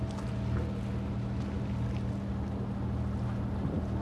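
A sailing yacht's inboard engine running steadily while motoring, a low drone, over a faint hiss.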